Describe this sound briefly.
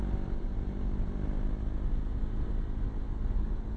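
Motorcycle engine running at road speed under heavy wind rush on the microphone.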